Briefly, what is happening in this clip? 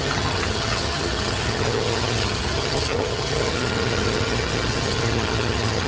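Diesel engine of a Zoomlion crawler excavator running steadily as it digs and swings rock, its pitch wavering a little with the load, with a few short knocks scattered through.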